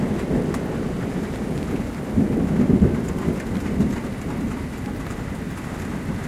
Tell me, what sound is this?
Huge Thunderclap
A thunderclap that struck perhaps only 100 metres away. It is sudden and loud with many reverberant rumbles occurring afterwards. There is some rain noise on a tin roof throughout the recording.
This sound has a few problems. It was just too cool of a sound to throw away, so I fixed it up as best I could.
Someone near me screamed during the first second of the thunder. I tried to reduce the scream as much as possible without decreasing the sound quality, but it can still be heard if you listen closely.
There was also a bit of clipping, but I fixed that with Audacity's repair tool.
Recorded 17/09/2019 with a H4n Pro onboard stereo mics
Edited in Audacity 21/01/2021 and 16/06/2021